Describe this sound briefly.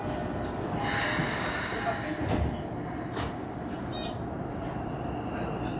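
Toei 5500-series subway train pulling away from a station and accelerating into the tunnel, heard from behind the cab.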